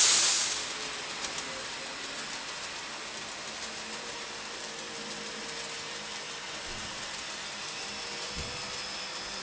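A loud steady hiss that stops about half a second in, then a KATO N-gauge model of the E4 series Shinkansen running on the layout track: small wheels rolling on the rails with faint clicking and a thin motor whine.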